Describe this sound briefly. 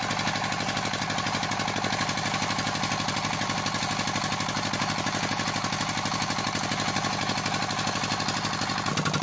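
25 HP stationary diesel engine running steadily under load, driving a tubewell water pump through a flat belt, with a fast even chugging beat.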